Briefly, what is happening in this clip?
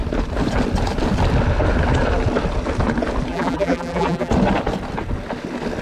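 Mountain bike riding down a rocky trail: wind buffeting the microphone, with the bike clattering and knocking over rocks.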